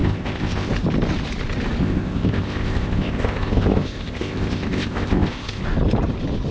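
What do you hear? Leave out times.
Mountain bike riding fast over rough trail: wind rumbling on the camera microphone, with tyres on dirt and rock and the bike rattling through many small knocks.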